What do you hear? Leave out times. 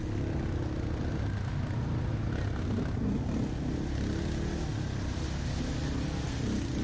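ATV (quad bike) engine running close by at trail speed, its note wavering a little as the throttle changes, with a rushing noise over it the whole time.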